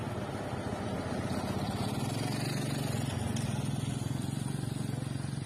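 Motorcycle and heavy truck engines running on a dirt road: a steady low drone that swells about one and a half seconds in, then cuts off abruptly near the end.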